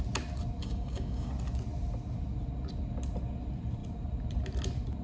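Small screwdriver working a terminal screw on a magnetic contactor, tightening a wire into the A2 coil terminal: scattered light clicks and scrapes of metal and plastic, over a steady low background hum.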